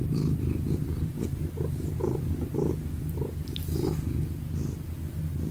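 Domestic cat purring quietly and steadily while being stroked, with faint rustles of fur under the petting hand.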